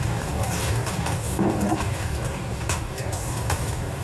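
Indistinct background voices of people talking off-microphone in a small room, over a steady low hum, with a few small clicks and knocks scattered through.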